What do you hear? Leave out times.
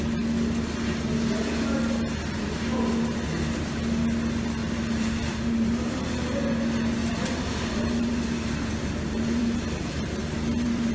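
Stick-welding arc crackling steadily as a 7018 electrode lays a cap pass on steel pipe, over a low hum that pulses on and off.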